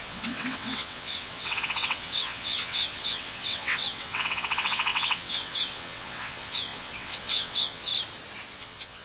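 Outdoor nature ambience: birds chirping in short, repeated high calls, with two buzzy trills a few seconds apart over a faint steady hiss, fading out near the end.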